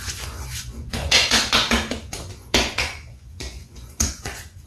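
Hands rubbing and patting aftershave onto the face and neck: a string of short, irregular skin-on-skin pats and rubs.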